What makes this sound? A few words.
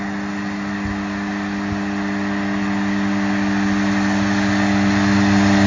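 go kart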